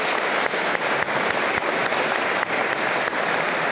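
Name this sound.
applause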